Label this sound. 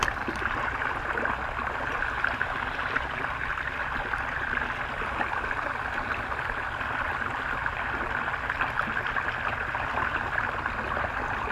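trickling water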